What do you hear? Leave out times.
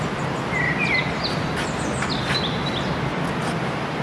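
Outdoor country ambience.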